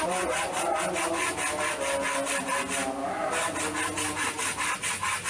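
Hand saw cutting through a wooden fence plank in quick, even strokes, about five a second, with a short pause about three seconds in.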